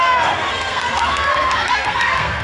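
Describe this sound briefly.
Basketball shoes squeaking on a hardwood court in quick, repeated chirps as players run and cut, with the ball bouncing on the floor and voices calling out in the hall.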